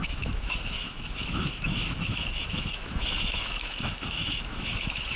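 Small boat being paddled through duckweed-covered water: irregular low sloshing and knocking of the paddle and hull in the water, with a steady high hiss behind it.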